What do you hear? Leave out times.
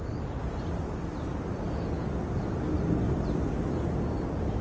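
R62A subway train approaching slowly on elevated track, a steady low rumble of wheels on the rails and steel structure. A few faint short high chirps sound above it.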